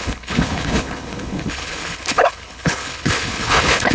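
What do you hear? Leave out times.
Soapy sponges squeezed by gloved hands in thick suds: soft wet squishing and crackling of foam.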